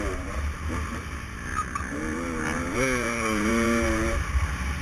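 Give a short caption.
Motocross dirt bike engine, heard from the bike itself, revving up and falling off over and over as the throttle is worked and gears change.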